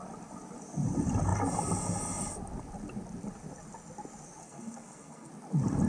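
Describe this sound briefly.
Scuba diver breathing through a regulator underwater.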